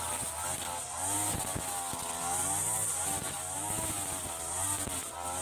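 Mitsubishi TU33 33 cc two-stroke brush cutter running at high speed while cutting tall grass, its engine pitch dipping and rising as it works through the grass, with sharp ticks of debris striking the guard.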